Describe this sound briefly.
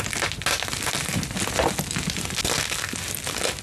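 Blocks of gym chalk being crushed, a dense run of crunching and crumbling crackles throughout.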